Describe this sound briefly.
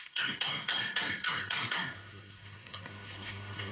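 Metal tools clicking and clinking against the disc brake caliper and pads of a Toyota Hilux during brake reassembly.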